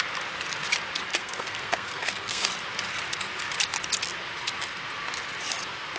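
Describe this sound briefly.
Rigid clear plastic packaging tray crackling and clicking as it is handled and pulled apart by hand, with many small sharp clicks scattered throughout.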